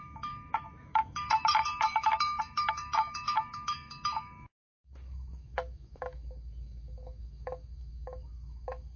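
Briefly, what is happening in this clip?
Bells hung on grazing water buffalo clanking irregularly, in bursts of many bright, ringing metallic strikes with short pauses between.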